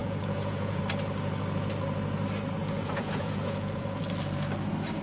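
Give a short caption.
Diesel engine of a JCB 3DX backhoe loader running steadily at work.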